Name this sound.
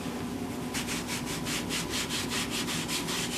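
cloth rubbing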